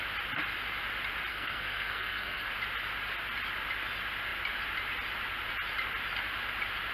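Wire whisk stirring thick soap batter in a ceramic slow-cooker crock, with a few sharp, irregular clicks as the whisk knocks the crock's side, over a faint steady hiss.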